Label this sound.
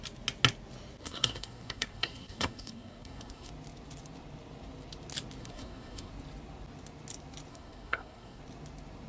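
garlic preparation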